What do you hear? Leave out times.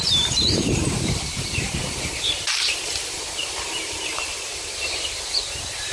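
Small birds chirping and calling here and there in the garden trees, over irregular low gusty rumbles on the microphone.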